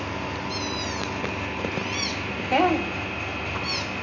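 A young kitten gives one short meow, rising then falling in pitch, near the end. Thin, high chirps sound a few times before it.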